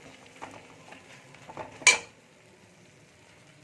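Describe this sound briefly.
A flat spatula scraping and knocking against a kadai as a thick spice-paste stuffing is stir-fried down, with a light sizzle under the clatter.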